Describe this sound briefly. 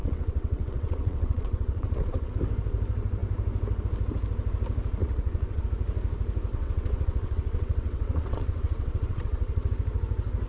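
Motor scooter's engine running steadily while it rides a rough dirt road, heard as an even low rumble with small scattered clicks and rattles.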